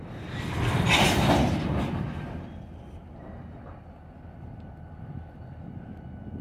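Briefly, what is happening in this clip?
Norfolk Southern mixed manifest freight train rolling through a rail yard: a steady rumble of cars and wheels on the rails.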